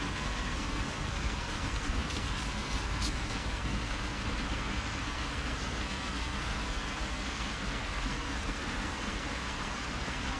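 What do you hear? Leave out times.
Steady rush of flowing canal water, an even noise with a low rumble underneath and no breaks.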